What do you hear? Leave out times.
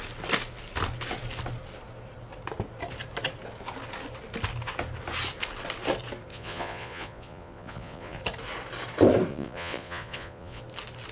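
Trading-card pack wrappers being torn open and crinkled by hand, in quick rustling bursts.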